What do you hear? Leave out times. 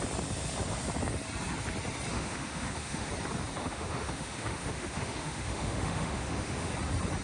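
Aircraft engine noise: a loud, steady rumble and rush with no distinct rhythm or pitch change.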